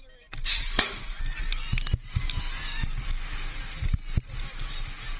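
BMX start gate dropping with a sharp bang, then loud rushing wind noise and rattling on a helmet-mounted GoPro as the rider sprints out of the gate, broken by several sharp knocks from the bike and track.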